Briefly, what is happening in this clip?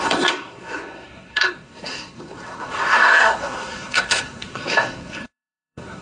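Hands working a scroll saw's blade clamp and freeing a wooden cutout from the stopped blade: scattered clicks and light knocks of metal and wood on the metal table.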